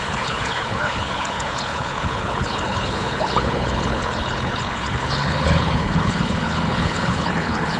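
Kubota DC105X rice combine harvester's diesel engine running steadily as the machine moves across the field, a low hum that grows a little louder past the middle. Many short high chirps sound over it.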